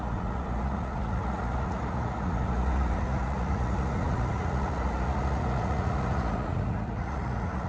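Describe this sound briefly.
Steady engine and road rumble heard inside the cab of a moving Kenworth T680 semi truck.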